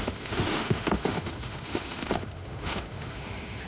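Shredded leaves and crushed twigs rustling as a gloved hand rummages through them in a plastic bin, with a few sharp crackles along the way.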